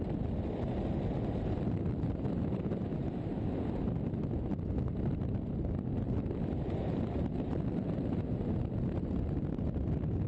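Airflow buffeting the microphone of a camera mounted on a hang glider's wing in flight: a loud, steady, low wind rush with no breaks.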